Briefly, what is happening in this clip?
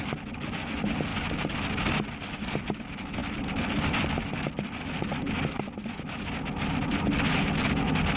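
Dodge Ram 1500's 5.7 L Hemi V8 running steadily at cruise through straight-piped true dual exhaust with Dynomax Race Bullet mufflers, a constant low drone. Wind buffets the microphone over it.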